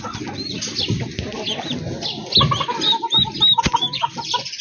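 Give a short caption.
A mother hen's brood of small chicks peeping in many short, high chirps, with the hen clucking low now and then.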